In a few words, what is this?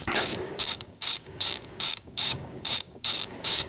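ratchet wrench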